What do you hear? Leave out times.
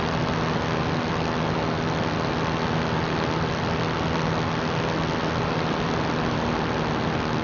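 CGS Hawk ultralight's engine and propeller running at steady, unchanging power, with a constant rush of air noise over it.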